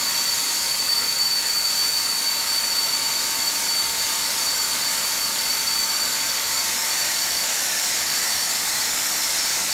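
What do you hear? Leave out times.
Rolls-Royce Conway turbofan engines of a Handley Page Victor K2 running on the ground.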